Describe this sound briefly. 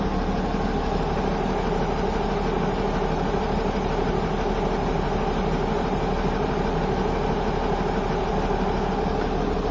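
Fiat 180-90 tractor's freshly rebuilt six-cylinder diesel engine idling steadily. It is heard first from inside the cab.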